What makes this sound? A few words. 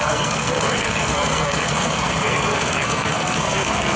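propeller airplane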